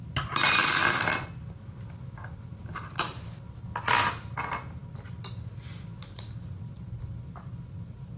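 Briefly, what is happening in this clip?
A spoon and small test objects clinking and clattering on a tabletop.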